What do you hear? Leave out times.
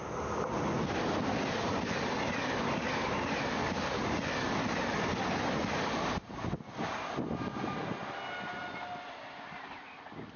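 TGV high-speed train passing close by at speed.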